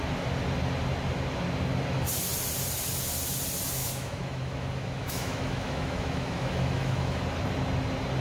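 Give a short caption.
Paint spray booth air handling running steadily with a low hum.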